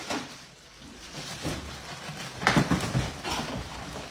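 Plastic wrapping rustling and crinkling, with light knocks of plastic bins, as one bin is worked out of a wrapped stack. The rustling is loudest about three seconds in.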